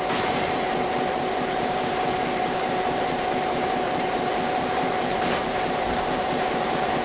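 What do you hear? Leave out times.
Steady machine running noise with a constant humming whine.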